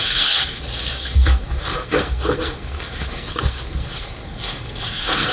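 Soft wet squishing and crackling of soap foam as a lathered sponge is squeezed and rubbed between hands, in a few faint bursts.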